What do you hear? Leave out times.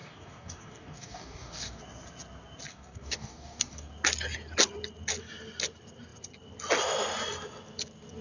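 Scattered clicks and knocks of a phone being handled while its holder moves along a street, over a low rumble.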